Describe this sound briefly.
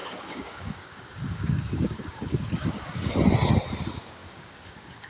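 Small waves washing against a rocky shore.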